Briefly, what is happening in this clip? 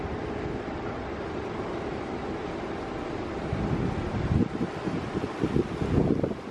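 Wind buffeting the camera's microphone: a low rushing noise that swells and drops in uneven gusts.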